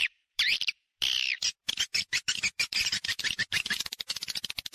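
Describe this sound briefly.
Recorded swiftlet calls played as a lure track.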